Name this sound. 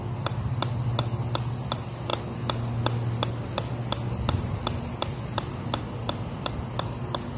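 golf ball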